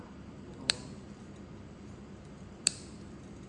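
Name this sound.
nail nipper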